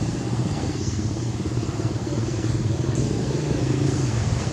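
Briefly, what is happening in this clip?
A motor vehicle's engine running, a low steady hum that grows gradually louder, with a few faint high chirps over it.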